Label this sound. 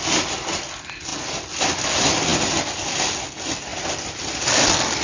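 plastic bag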